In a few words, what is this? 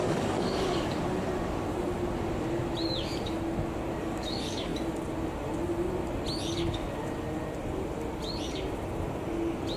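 diesel locomotive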